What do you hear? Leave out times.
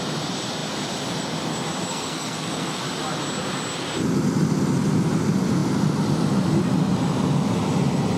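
Turbine engine of a recreated Green Monster front-engine jet dragster running while the car sits at the line: a loud, steady jet roar with a thin high whine.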